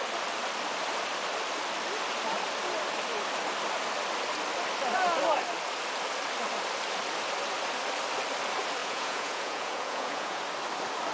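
Shallow mountain stream rushing over rocks: a steady, even rush of water.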